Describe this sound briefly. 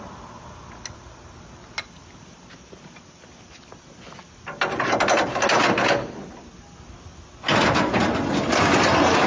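Metal loading ramp being pulled out of a pickup bed and set up, metal sliding and clattering in four bursts.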